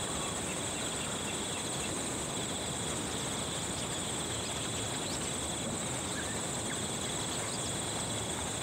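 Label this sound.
insects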